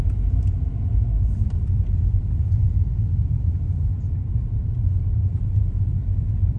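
Steady low rumble of a car on the move, heard from inside the cabin: engine and tyre noise with no change in pace.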